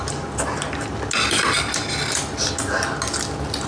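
Metal spoon and fork clinking and scraping against a dinner plate, with one sharp clink about a second in and a few lighter taps after it.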